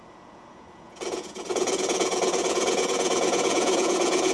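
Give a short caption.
A gouge cutting the outside of a spinning Russian olive bowl on a wood lathe.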